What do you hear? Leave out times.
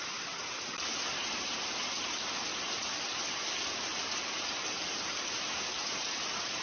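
Heavy rain pouring down.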